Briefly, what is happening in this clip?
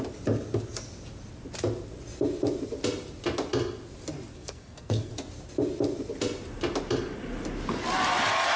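Playing cards slapped, snapped and flicked against a wooden table as rhythmic percussion.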